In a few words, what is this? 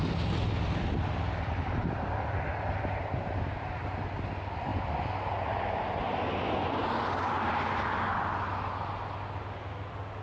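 engine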